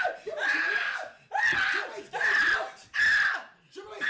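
A person screaming loudly in a string of about five short yells, each about half a second long.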